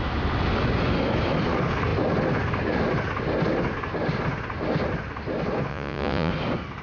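Passenger train hauled by an electric locomotive passing close by at speed: a loud rushing rumble with wheel clatter that stops abruptly about six and a half seconds in as the last coach goes by. The level crossing's warning bells ring steadily under it and are left ringing on their own.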